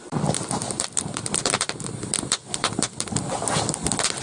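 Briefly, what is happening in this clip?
Wood campfire crackling as it burns up, with many sharp, irregular pops and snaps.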